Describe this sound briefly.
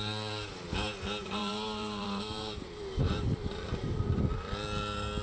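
Mini quad's small engine running as it is ridden.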